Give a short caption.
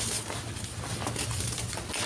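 Gym chalk being ground with a wooden pestle in a mortar, with rhythmic gritty scraping crunches.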